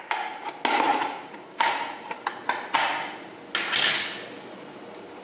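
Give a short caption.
Plastic pry tool working around the edge of a Cisco Meraki MR16 access point's back panel as its locking clips release: a scattered series of sharp clicks and snaps with short scraping rustles between them.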